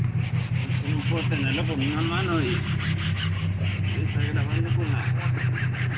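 A car's fabric headliner being scrubbed by hand in quick back-and-forth strokes, a fast rhythmic rubbing, over a steady low hum.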